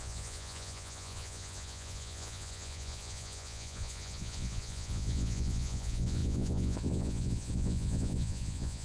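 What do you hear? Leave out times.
Steady outdoor hiss with low, irregular rumbling gusts, typical of wind on the microphone.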